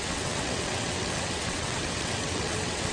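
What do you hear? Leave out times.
Pink-noise measurement signal playing loud and steady, with an electric guitar track faint beneath it as the contamination the SSA filter is meant to keep out of the measurement.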